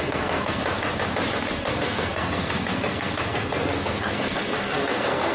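Power-strip assembly line machinery running, a steady clatter of rapid, irregular clicks and knocks over a continuous machine hum.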